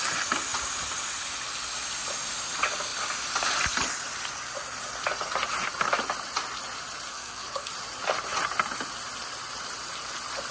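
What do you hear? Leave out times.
Steady rush and splash of water running down a plastic slide and pouring out of a rain-gutter chute, with irregular sharp knocks of wooden balls tumbling along in the flow.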